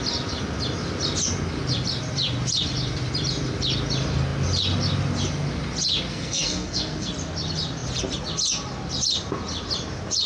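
Small birds chirping: quick, high chirps repeated over and over, over a low steady hum.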